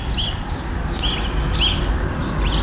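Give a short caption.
Birds chirping in the background.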